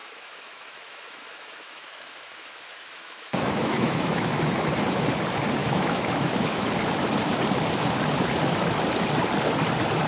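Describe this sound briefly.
Running water.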